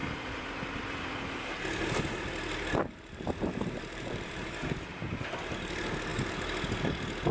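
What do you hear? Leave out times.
John Deere backhoe loader's diesel engine running while its hydraulics raise the front loader arms, with an uneven rumble and scattered knocks over a steady hum.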